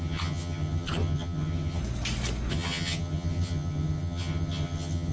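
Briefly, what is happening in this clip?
Pepper container handled over the pot.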